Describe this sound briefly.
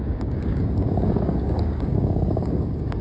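Strong wind buffeting a phone's microphone on a sailboat under way in choppy water: a loud, steady rumble with scattered light clicks.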